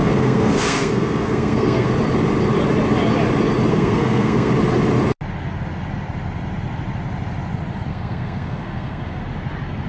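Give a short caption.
Fire engine's diesel engine running steady and loud while pumping to hose lines.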